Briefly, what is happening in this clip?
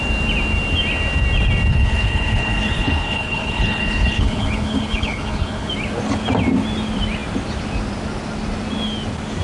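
Outdoor ambience of wind rumbling on the microphone, with a bird singing short, quickly repeated chirps.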